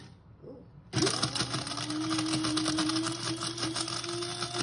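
A knock right at the start, then an electric blade spice grinder switches on about a second in and runs steadily, its motor whine rising slightly as it spins up and then holding, with dried jalapeño pieces rattling inside as they are ground to powder.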